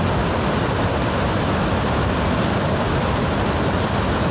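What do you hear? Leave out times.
South Fork Snoqualmie River rapids rushing over boulders, a steady, unbroken whitewater rush. The river is running high in flood after heavy rain.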